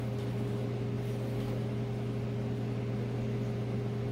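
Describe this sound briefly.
Steady hum of an electric motor and fan, a low even drone with a few fixed tones that never changes. A few faint taps now and then as chopped peppers are laid on a mesh tray.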